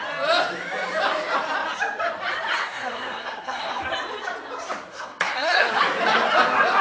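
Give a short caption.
People talking and laughing over one another.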